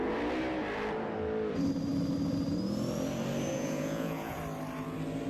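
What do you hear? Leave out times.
Drag race cars' engines running hard on a drag strip.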